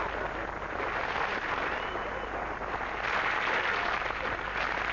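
Studio audience laughing, the laughter swelling again about three seconds in.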